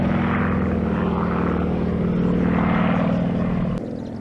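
Sukhoi Su-26M aerobatic plane's nine-cylinder M-14P radial engine and propeller running steadily. The sound drops suddenly in level near the end.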